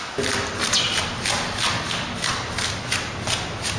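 Wide paint brush loaded with watered-down eggshell wall paint being flicked again and again, a hand dragged back across the bristles so they snap forward and spatter paint, about three quick flicks a second.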